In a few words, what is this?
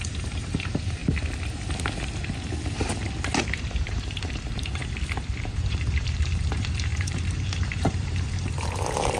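water pouring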